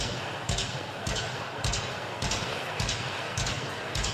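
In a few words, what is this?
beat track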